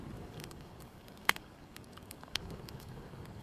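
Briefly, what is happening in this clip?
Wood fire crackling.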